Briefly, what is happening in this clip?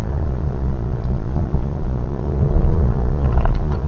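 Cabin noise of a 2019 Citroën Berlingo on the move: its 1.5-litre BlueHDi 130 four-cylinder diesel and the tyres on the road make a steady low rumble.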